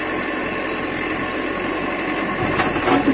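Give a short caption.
Terex backhoe loader's diesel engine and hydraulics running steadily with a whine as the backhoe bucket digs into rubble.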